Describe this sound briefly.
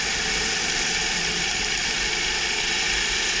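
Racing kart running at speed, its engine and drive heard as a steady, noisy sound from a camera mounted on the kart.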